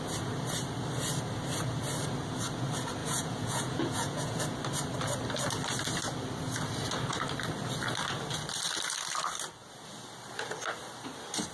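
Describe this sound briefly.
Clicks, taps and rustles from handling a paintbrush, a wooden board and a paper drop cloth.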